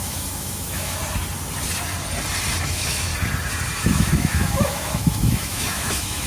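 Car wash vacuum hose drawing air with a steady hiss, with uneven low rumbling from about three and a half seconds in.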